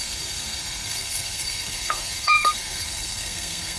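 Small steel bowl tapped against the rim of an aluminium cooking pot to empty spice powder into it: three sharp ringing metallic clinks a little past halfway, the last two close together.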